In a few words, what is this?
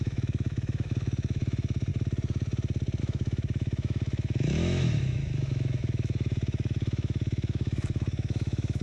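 motorcycle engine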